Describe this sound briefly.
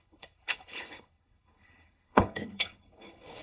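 A person eating noodles with chopsticks from a ceramic bowl: short hissy slurps and a few clinks of chopsticks on the bowl.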